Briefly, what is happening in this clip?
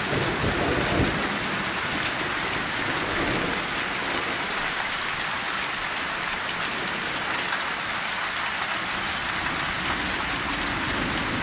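Steady rain falling on broad tree leaves, with single drops ticking now and then.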